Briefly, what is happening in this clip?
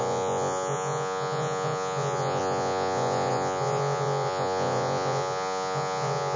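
Gasoline chainsaw on an Alaskan chainsaw mill ripping a log lengthwise into lumber, the engine running steadily under load.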